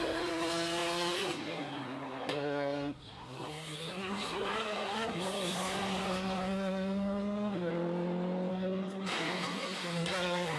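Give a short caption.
Rally cars driven flat out through bends. Their engines rev hard, the pitch climbing and dropping sharply with each gear change and lift-off, with tyre squeal.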